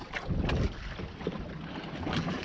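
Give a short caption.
Wind buffeting the microphone and choppy sea water slapping against the hulls of two boats lying side by side, with several short sharp splashes or knocks.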